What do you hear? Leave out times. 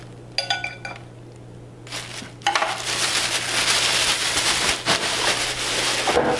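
Plastic grocery bag crinkling and rustling as pieces of yellowtail snapper are shaken inside it in breading powder.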